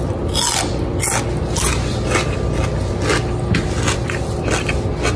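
Chewing a mouthful of raw radish: crisp crunches about twice a second. They are loudest in the first two seconds and grow softer as the bite is chewed down.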